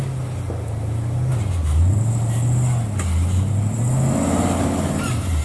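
A rock-crawling Jeep's engine revving up and down again and again as it works its big tyres up over boulders, climbing higher in pitch about four and a half seconds in.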